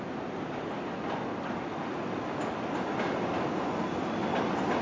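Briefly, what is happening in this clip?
R62A subway train on the elevated line, its wheels rumbling and clacking over the rail joints as the cars run in past the platform.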